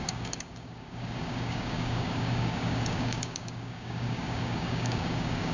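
Small metallic clicks of a wrench on the pump's adjusting bolts, in two short clusters, one starting just after the start and another about three seconds in, over a steady low hum.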